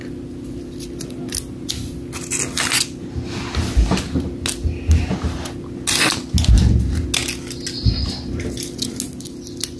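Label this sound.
candy wrapper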